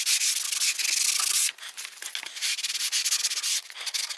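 Sandpaper rubbed by hand over a wooden panel, roughing up the surface so glue will hold. Two spells of scraping strokes with a short pause between them, a small click in the pause, and a last brief rub near the end.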